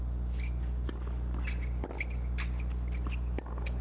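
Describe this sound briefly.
A steady low hum with evenly spaced overtones runs throughout, unchanging in level.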